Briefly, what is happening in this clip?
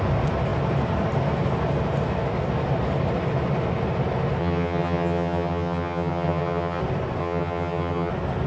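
Kenworth W900L semi truck driving at a steady speed: a continuous low diesel engine hum mixed with road and wind noise.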